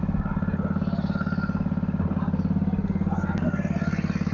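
An engine aboard a small fishing boat running steadily at constant speed with a fast, even beat.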